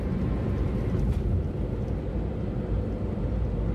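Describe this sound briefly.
Steady road and engine noise heard inside a moving car's cabin, mostly tyre rumble from the toll road's concrete pavement.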